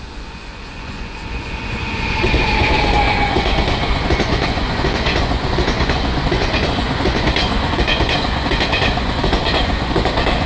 Min’an Rd., Yangmei Dist. - Evening
Cicada sound, train runs through, Traffic sound, Insects sound